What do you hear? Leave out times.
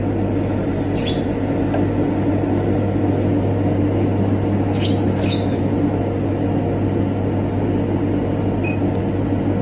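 Steady electrical hum of egg-incubator machinery running, with a few faint, short high peeps from goose eggs hatching scattered through it.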